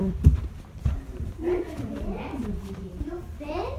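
A person's voice talking or murmuring, with a couple of short knocks early on.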